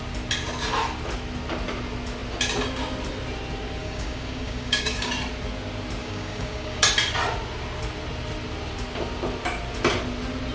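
Metal spoon scraping and clinking against the inside of an aluminium pressure cooker as thick chicken curry is stirred, in short irregular strokes a few seconds apart, over a steady low hum.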